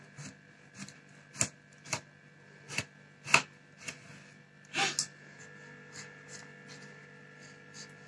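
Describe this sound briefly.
Small kitchen knife slicing a zucchini lengthwise on a wooden cutting board.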